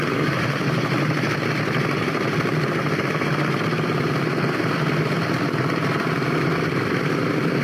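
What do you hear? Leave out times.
Several vintage motorcycle engines idling and running together: a steady, unbroken engine noise with a low hum underneath.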